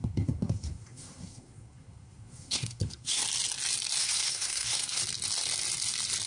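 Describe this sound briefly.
Rustling and crinkling noise as a hand and a puppy move against the nylon floor and mesh of a soft-sided playpen. It comes in stretches.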